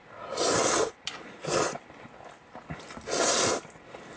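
A person slurping a bowl of soba and ramen noodles in broth: three long slurps, with a fourth starting at the very end.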